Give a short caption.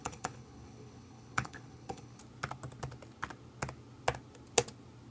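Typing on a Mac's keyboard, entering a password: about a dozen faint, unevenly spaced keystrokes.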